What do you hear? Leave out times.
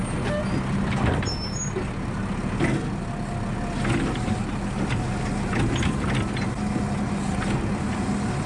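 Automated side-loader garbage truck running close by while its hydraulic arm grabs, lifts and dumps wheeled trash carts. A steady diesel drone runs under repeated knocks and clattering from the carts and the falling trash.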